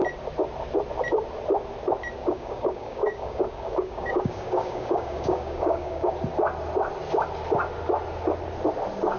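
Fetal heartbeat from a CTG fetal monitor's Doppler loudspeaker: a fast, even pulsing a little over two beats a second, about 138 beats a minute, within the normal range for a fetal heart.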